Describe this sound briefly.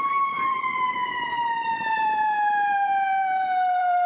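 Fire apparatus siren wailing.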